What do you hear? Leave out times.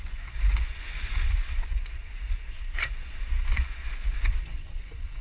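Mountain bike descending a dirt trail, heard from a camera on the rider: wind buffets the microphone with a steady low rumble, and sharp knocks and clacks come often as the bike rattles over bumps.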